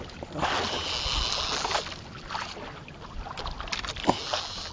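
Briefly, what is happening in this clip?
Wind and water noise around a small outrigger boat at sea, over a steady low hum.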